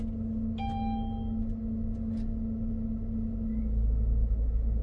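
Vehicle engine running steadily, with a deep rumble that grows louder about four seconds in. A brief high tone sounds about a second in.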